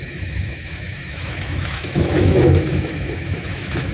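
Whole eggplant charring over an open gas burner flame: a steady hiss with faint sizzling and thin crackles from its skin, the crackles coming from about one and a half seconds in. A brief louder low sound about two and a half seconds in.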